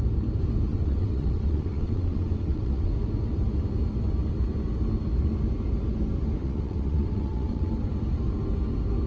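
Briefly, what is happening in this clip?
Cabin noise of a Boeing 777-300ER on its landing rollout: a heavy, steady rumble from the GE90 engines and the wheels on the runway, easing slightly as the jet slows.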